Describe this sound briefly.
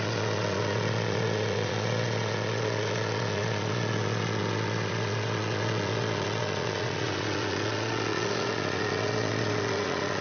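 Lifted mud-bog truck on tractor tires, its engine running loud and held at a steady pitch as the truck churns through a deep mud pit.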